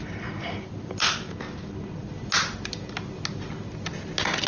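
Plastic snap-on back cover of a Nokia 2.2 being prised off the phone: sharp clicks of its clips letting go, a loud one about a second in, another midway, and a quick cluster of small clicks near the end.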